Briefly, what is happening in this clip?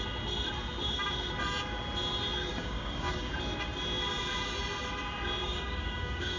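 Many car horns sounding together from a protest convoy of passing cars, some held long and others in short toots, over the low rumble of traffic.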